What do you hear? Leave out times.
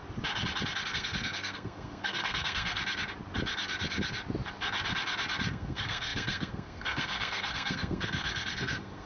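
A poppet valve being hand-lapped against its seat in a small air-cooled engine's cylinder head: a lapping stick spun back and forth grinds the abrasive paste between valve face and seat, making a gritty rasping.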